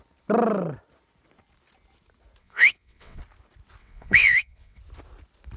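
A sheep bleats once, then the shepherd gives two loud herding whistles: a short rising whistle and a longer, wavering one.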